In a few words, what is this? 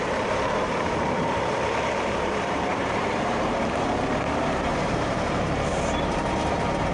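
semi-truck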